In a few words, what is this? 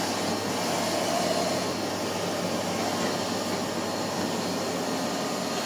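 vacuum cleaner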